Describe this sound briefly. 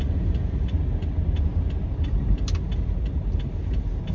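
Car driving, heard from inside the cabin.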